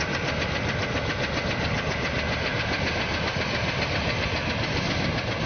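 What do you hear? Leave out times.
Helicopter running on the ground with its main rotor turning: a loud, steady turbine and rotor din with a rapid blade chop.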